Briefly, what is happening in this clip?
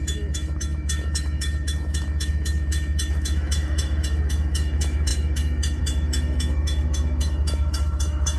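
Railroad grade-crossing warning bell ringing rapidly and steadily over the deep, steady rumble of a diesel locomotive approaching inside a long tunnel.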